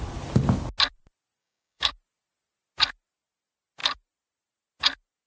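About a second of footsteps, then a clock ticking: six sharp ticks one second apart with dead silence between them.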